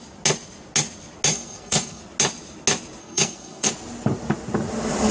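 Hammer blows on a metal bar held against a stained-glass window's wooden frame, prying off the old putty and covering. About nine strong strikes come evenly, two a second, each with a brief ring, then a few lighter taps near the end.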